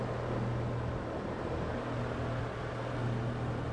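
A steady low mechanical hum over a constant rumble of noise, like a motor running without change.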